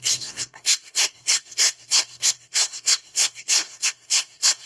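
Raw potato being grated on a metal box grater: quick, even rasping strokes, about four a second.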